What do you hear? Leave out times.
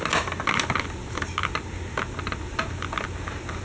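Light plastic clicks and taps from the Paw Patrol Lookout toy playset as a child handles its red elevator platform and small plastic pieces. The clicks come irregularly.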